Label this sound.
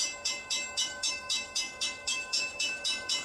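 crossing bell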